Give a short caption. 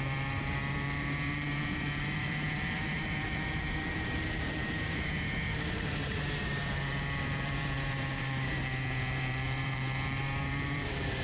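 Comer C50 50cc two-stroke kart engine running hard on track, its pitch dropping several times as it comes off the throttle and climbing again under acceleration.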